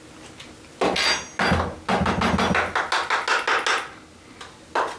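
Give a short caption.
Spoon clinking and scraping against a stainless steel mixing bowl and small jars as thick cream is scooped out and tapped off.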